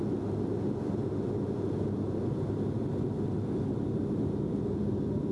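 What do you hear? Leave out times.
Cabin noise of a Bombardier Dash-8 Q400 turboprop at take-off power during the take-off roll and lift-off: a steady propeller drone with a low hum and its octave above, over dense engine and airflow noise.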